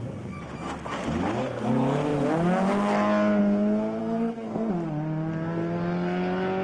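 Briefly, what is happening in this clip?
Rally car engines at full throttle.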